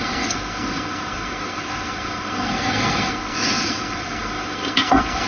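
Small clicks of pliers working a small part, with soft breathing through the nose. One sharp click near the end.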